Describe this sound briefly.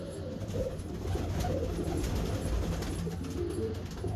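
Domestic pigeons cooing in a loft, an uneven overlapping murmur of coos over a low rumble.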